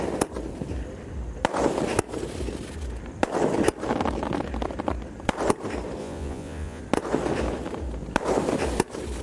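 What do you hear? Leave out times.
An Ajanta zig-zag 12-shot aerial firework cake firing shot after shot.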